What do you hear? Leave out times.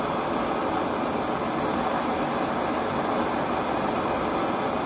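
Gas torch burning with a steady hiss as it reheats a small mild-steel part coated in case-hardening compound.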